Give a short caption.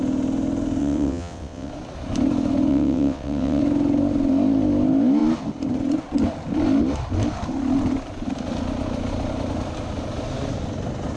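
Dirt bike engine being ridden off-road, the throttle opening and closing.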